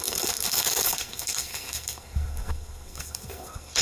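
Packaging crinkling and rustling as it is handled and opened, densest in the first second, then quieter handling, with one sharp click near the end.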